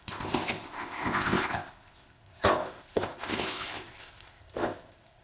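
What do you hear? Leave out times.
Packaging being handled: cellophane wrap crinkling and cardboard rustling as wrapped porcelain plates are set down and the box is reached into, with a few sharp knocks.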